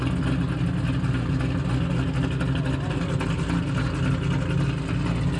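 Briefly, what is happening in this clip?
1955 Chevrolet Bel Air's twin-turbocharged 540 cubic-inch big-block V8 idling steadily.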